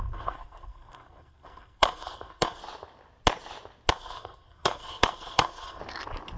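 Handgun shots fired close to the microphone: seven sharp shots starting about two seconds in, mostly in quick pairs about half a second apart, each with a short echo.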